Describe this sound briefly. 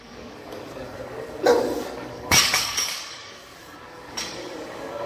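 Loaded barbell with rubber bumper plates knocking down on a lifting platform between reps.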